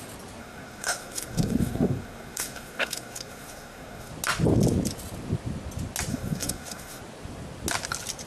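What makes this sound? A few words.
BB pistol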